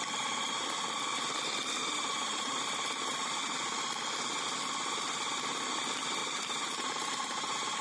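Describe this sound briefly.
Electric food chopper's motor running steadily, its blades churning raw chicken into a smooth paste for bakso.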